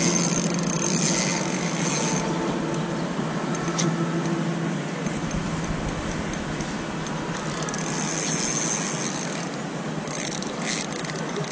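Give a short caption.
Spinning fishing reel being cranked in three spells, a mechanical whirr over steady wind and water noise.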